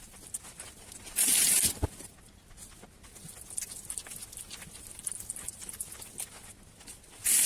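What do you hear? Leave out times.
Hands kneading a wet pumpkin, egg and flour dough for gnocchi on a countertop, with about five short, loud noisy bursts spread through and quiet handling in between.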